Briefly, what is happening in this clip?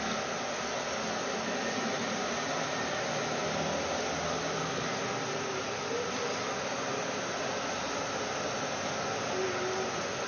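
Steady background noise: an even hiss with a faint low hum, without distinct events.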